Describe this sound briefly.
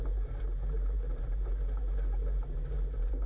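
4WD vehicle driving over a rough lava-rock track: steady engine and tyre rumble with frequent knocks and rattles from the bumps.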